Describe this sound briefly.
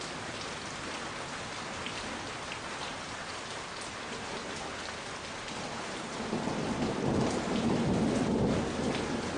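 Thunder rumbling over steady rain.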